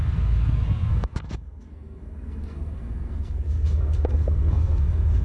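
Loud steady low rumble of noise from outside. It cuts off abruptly about a second in, with a couple of clicks, then swells back up over the next two seconds.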